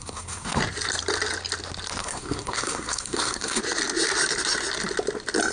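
Straw sucking at the last of the drink in a nearly empty McDonald's paper cup: a faint rasping slurp from about three and a half seconds in, after a few sharp clicks and knocks as the cup is picked up.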